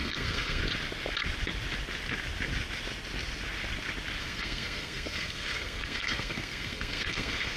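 Cross-country skis hissing over snow, with scattered sharp clicks and taps.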